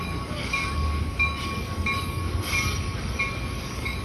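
Metra bilevel commuter train passing over a steel girder railway bridge: a steady low rumble, with a ringing metallic tone repeating about every two-thirds of a second.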